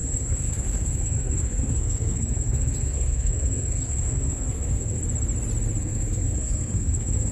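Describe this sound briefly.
A steady, high-pitched insect drone runs without a break over a low rumble.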